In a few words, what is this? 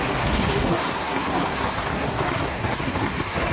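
ocean waves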